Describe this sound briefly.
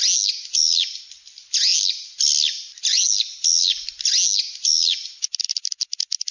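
Swiftlet calls from a lure recording used to call swiftlets into a nesting house.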